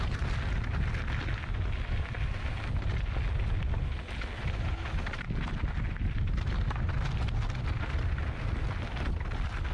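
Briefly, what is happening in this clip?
Strong wind buffeting a GoPro's microphone.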